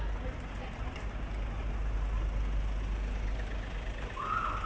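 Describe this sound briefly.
City street ambience.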